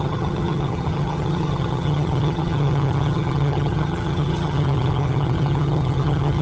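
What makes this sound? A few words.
car exhaust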